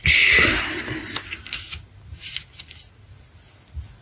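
Tarot cards being handled and slid off the deck: a brushing rustle of card against card in the first second, then a few faint light clicks as cards are moved.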